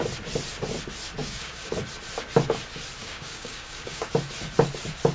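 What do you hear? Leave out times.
A whiteboard being wiped clean with a cloth: a steady rubbing swish broken by short, irregular squeaks and knocks as the cloth drags over the board.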